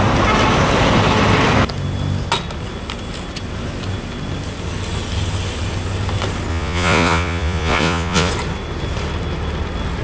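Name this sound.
road traffic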